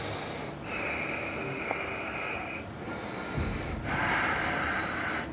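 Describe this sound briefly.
A man in trance breathing heavily.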